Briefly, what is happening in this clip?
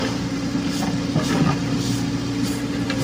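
Komatsu PC75UU mini excavator's diesel engine running steadily at low revs, with a few scattered knocks and scrapes.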